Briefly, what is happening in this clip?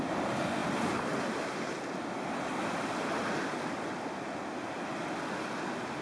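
Steady rush of fast river water churning and breaking below a weir's outflow.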